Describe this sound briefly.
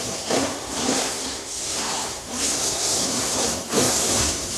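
Water spraying from a garden hose onto a car's bodywork: a steady hissing spray whose loudness rises and falls as the stream is moved over the car.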